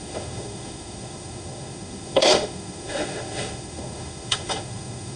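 A sharp knock about halfway through, followed by a few lighter clicks, over a faint low hum.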